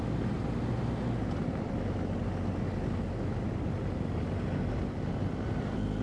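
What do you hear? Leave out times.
BMW R1250GS Adventure's boxer-twin engine running at a steady cruise, with tyre and wind noise from riding a gravel road.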